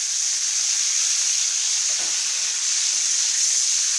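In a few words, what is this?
frying food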